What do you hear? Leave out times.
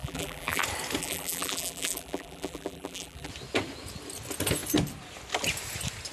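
Keys jangling, with scattered sharp clicks and knocks.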